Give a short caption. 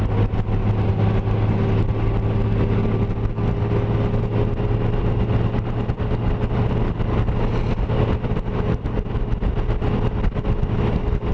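Honda Gold Wing touring motorcycle cruising at a steady speed, its engine a steady drone under wind and road noise, heard from the rider's seat.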